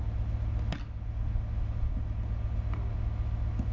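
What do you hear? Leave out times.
Steady low rumble, with scattered sharp knocks of building work.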